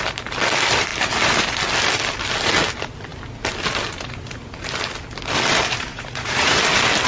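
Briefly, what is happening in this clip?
Packaging being handled, crinkling and rustling irregularly.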